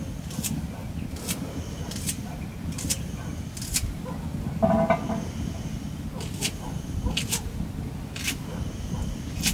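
Small kitchen knife cutting green onion held in the hand over a pot, a crisp snip roughly once a second. A short animal call sounds about halfway through.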